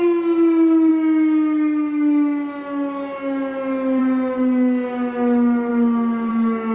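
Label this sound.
civil defense siren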